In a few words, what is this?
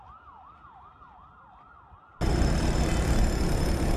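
siren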